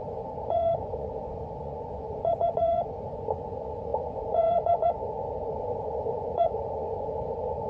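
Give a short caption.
Morse code on a single steady tone from an Icom IC-718 HF transceiver receiving W1AW's 5 words-per-minute code practice. Each character is keyed as a quick group of dots and dashes.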